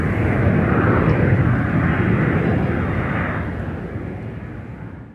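Steady in-flight airliner cabin noise, an even low rumble and hiss. It fades out over the last two seconds to silence.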